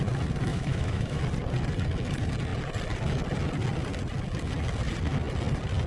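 Car driving on a wet road, heard from inside the cabin: steady engine and tyre noise.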